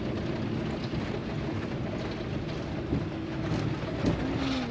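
Cabin noise of a Ram ProMaster van driven fast over a rough dirt road: a steady rumble and rattle from the tyres and body, with the engine pulling as it takes a run at a rise. A couple of sharper jolts stand out a little past three and about four seconds in.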